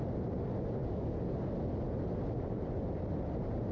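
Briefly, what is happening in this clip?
Motorcycle cruising at steady highway speed: heavy wind rush over the microphone with the engine's steady drone underneath, unchanging throughout.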